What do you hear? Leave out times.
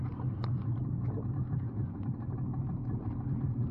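New Yamaha outboard motor running steadily at low trolling speed, an even low drone. A few light clicks sound over it.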